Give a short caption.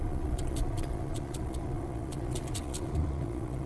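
Cabin noise of a Volvo XC60 being driven: a steady low rumble of engine and road noise, with scattered light clicks over it.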